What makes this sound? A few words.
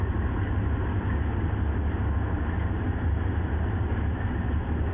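diesel locomotive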